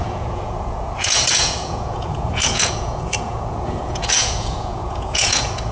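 Hard plastic toy ketchup and mayonnaise bottles clicking as they are handled, a handful of sharp plastic clicks, several in quick pairs, about every second or so.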